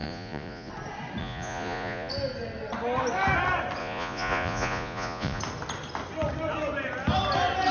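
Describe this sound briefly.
A basketball being dribbled and bouncing on a gymnasium's hardwood floor during play, with players' voices calling out across the court.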